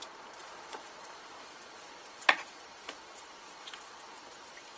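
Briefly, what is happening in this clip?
A spoon spreading sticky bread dough in a metal baking pan: mostly quiet.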